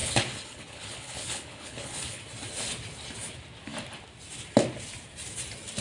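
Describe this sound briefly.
Yellow-dyed gym chalk powder crunching and rustling as gloved hands squeeze and sift it, with a few sharper clicks of crumbling lumps.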